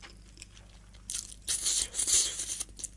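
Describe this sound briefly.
Mouth sounds of eating spicy instant ramen noodles.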